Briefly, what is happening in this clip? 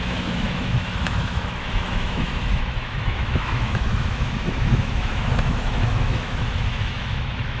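Semi truck's diesel engine running at idle in gear as the truck rolls along without throttle, heard from inside the cab as a steady low rumble.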